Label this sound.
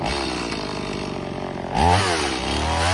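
chainsaw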